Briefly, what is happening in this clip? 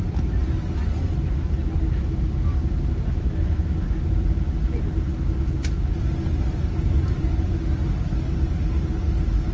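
Cabin sound of a Boeing 787-8 taxiing after landing: the steady low rumble of its GEnx-1B engines at idle and the airframe rolling over the taxiway, with a steady hum and a few faint clicks.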